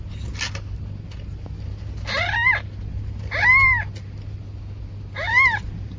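Cat meowing: three short, high mews a little over a second apart, each rising and then falling in pitch, over a steady low hum.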